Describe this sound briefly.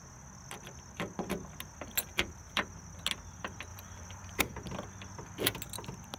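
Car keys jangling and clicking as a GM key is worked into and turned in a 1988 Cadillac Fleetwood Brougham's trunk lock, which sits behind a flip-up crest emblem. A run of small clicks and rattles.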